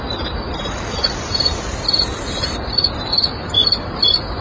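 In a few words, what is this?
cricket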